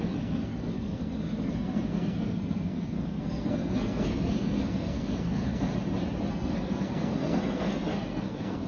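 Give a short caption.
Freight train cars rolling past at close range: a steady low rumble of steel wheels on the rails, with clacking as the wheels cross rail joints.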